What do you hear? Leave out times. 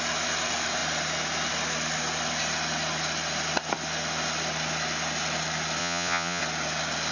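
TimberKing 2000 portable bandsaw mill running steadily, its band blade sawing through a cant of Elaeocarpus grandis under a water spray, with the engine's steady hum underneath.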